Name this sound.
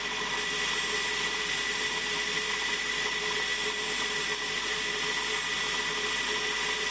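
drill press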